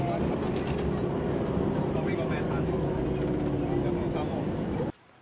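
Loud, steady rumble of a vehicle on the move with a long held drone, and people's voices over it. It cuts off abruptly near the end.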